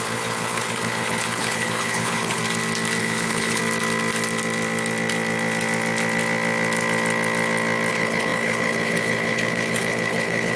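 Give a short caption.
Countertop vacuum sealer's pump running steadily, drawing the air out of a plastic vacuum-seal bag.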